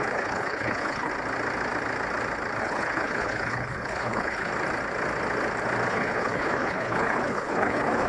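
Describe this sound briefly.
Steady road-traffic noise, with motor-vehicle engines running close by.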